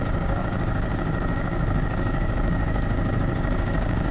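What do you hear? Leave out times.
Helicopter in flight, heard from inside the cabin: steady rotor and engine noise with a constant high whine running through it.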